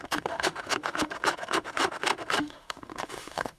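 Plastic bags and papers being handled, a dense, irregular run of sharp crinkles and clicks.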